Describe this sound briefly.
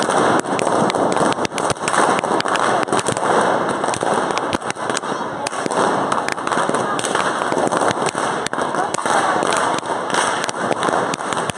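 Many balloons from a large balloon-sculpture dragon being popped by a crowd, a rapid, irregular run of sharp pops throughout, over the steady chatter of many voices.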